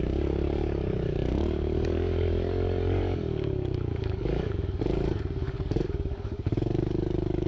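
Kawasaki KLX110 pit bike's small four-stroke single-cylinder engine running under throttle, its pitch rising and falling as the rider works the throttle over dirt, with a few sharp knocks along the way. Near the end it settles to a steady, low, even running.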